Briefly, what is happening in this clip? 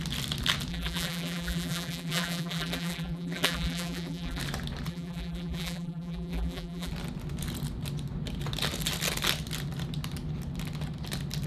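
Baseball card pack wrappers crinkling and rustling as the packs are opened and the cards handled, with scattered sharp crackles.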